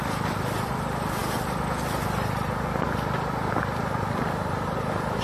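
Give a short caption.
Steady rushing of floodwater flowing across a submerged road, with a low steady hum beneath it and a few faint clicks.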